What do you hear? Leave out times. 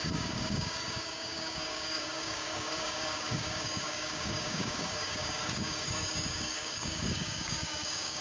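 Quadcopter's four electric motors and propellers whining as it hovers, the pitch drifting up and down as the flight controller works the throttle.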